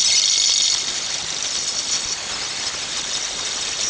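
Hand grinder grinding the welds on a motorcycle exhaust pipe smooth: a steady, high-pitched whine with hiss, easing slightly about half a second in.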